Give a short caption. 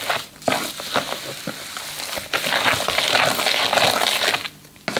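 Hands squishing and stirring slime loaded with metallic foil confetti: a dense crackling and crinkling, with two brief breaks.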